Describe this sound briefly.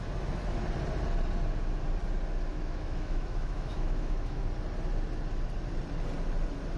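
Heavy truck's engine running steadily with a loud low drone as the truck drives.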